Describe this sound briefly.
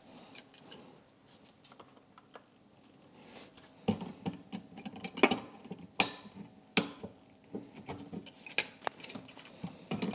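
Pliers clicking and scraping against a rubber hose and its plastic fitting while a hose clamp is set, in scattered small clicks and rattles.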